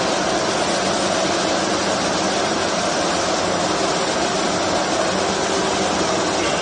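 Steady drone of wire-processing machinery running in a large factory hall: an even mechanical noise with a few faint steady hums underneath, unchanging throughout.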